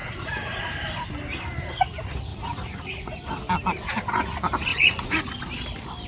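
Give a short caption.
Chickens clucking and a goose honking now and then in a feeding flock of chickens and Muscovy ducks.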